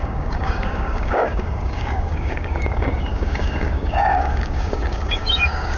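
Two short animal calls, a sharp one about one and a half seconds in and a softer one around four seconds, over a steady low rumble.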